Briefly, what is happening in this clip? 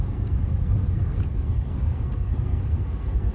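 Steady low road and engine rumble heard from inside the cabin of a car being driven.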